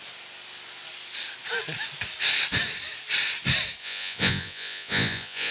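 A person's breathy vocal puffs close to the microphone: after a quiet second and a half, a quick, irregular run of short breaths.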